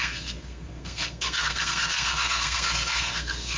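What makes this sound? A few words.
hand rubbing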